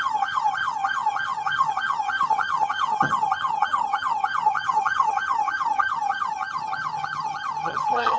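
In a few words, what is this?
siren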